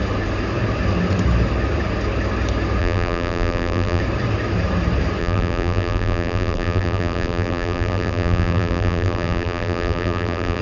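Electric sewing machine running steadily as it stitches a seam through layered fabric and canvas, a continuous even motor hum.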